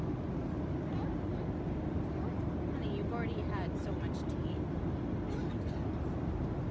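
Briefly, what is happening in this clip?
Steady low roar of an airliner cabin, even in level throughout, with a few faint, brief vocal sounds from a small child.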